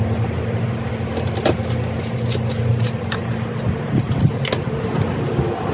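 A few sharp metal clicks and taps as a bicycle brake arm is handled and its bolt turned with an Allen key: one about a second in, several between three and a half and four and a half seconds in. Under them runs a steady low hum.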